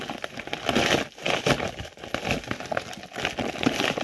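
Layers of tape-wrapped plastic packaging being pulled apart and crumpled by hand: a dense, irregular crinkling and crackling.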